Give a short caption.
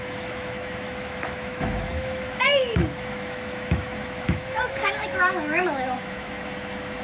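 A vacuum cleaner runs steadily, its whine holding one pitch with a slight waver, while a basketball thuds on the driveway several times. Short bursts of voice come a few times.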